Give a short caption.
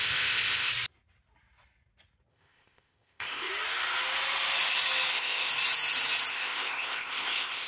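Plasma cutter cutting into the cast-iron centre section of a Super Duty Dana 60 axle housing: a steady hum.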